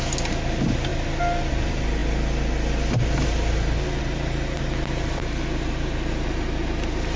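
2017 Kia Sportage engine idling, a steady low hum heard inside the cabin. A few sharp clicks are heard, with a louder knock a little before three seconds in.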